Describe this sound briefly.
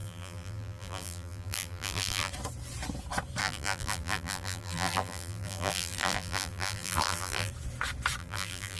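Paper and small craft tools being handled on a table: irregular small clicks, taps and scrapes, a few sharper ones in clusters, over a faint steady hum.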